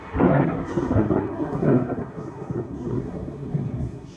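A loud thunderclap breaks about half a second in and rumbles on for about three seconds, easing off near the end, over steady heavy rain.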